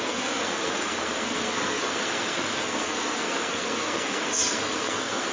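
Marker writing on a whiteboard, with one short high squeak of the marker tip near the end, over a steady background hiss.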